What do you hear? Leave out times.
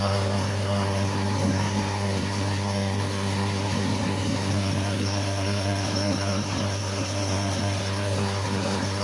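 International Farmall 856 tractor's six-cylinder engine running steadily under load, heard from the operator's seat, as it pulls a New Holland 499 haybine mower-conditioner cutting alfalfa. The haybine's running machinery adds to the steady sound.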